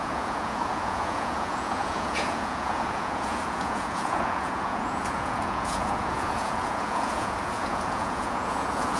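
Steady rushing outdoor noise with a few faint rustles and snaps from a person pushing on foot through dense undergrowth.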